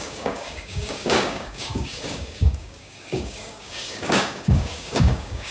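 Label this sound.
footsteps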